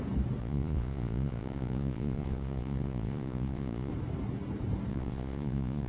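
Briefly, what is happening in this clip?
New York City subway train running, a steady low rumble with a faint low hum underneath.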